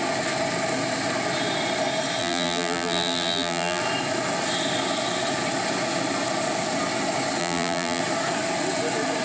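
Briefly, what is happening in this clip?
Steady roar of a pressurised kerosene stove burner heating a karahi, with the hot oil sizzling as jalebi batter is piped into it.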